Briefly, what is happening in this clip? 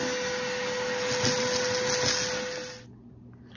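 Stanley shop vac running with a steady whine, sucking creosote chunks and flakes out of a wood stove's pipe collar, with a rattling rush as debris goes up the hose.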